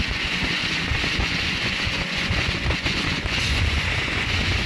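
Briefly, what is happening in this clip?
Wind rushing and buffeting the microphone of a motorcycle cruising at highway speed, with the motorcycle's engine and tyres running steadily underneath.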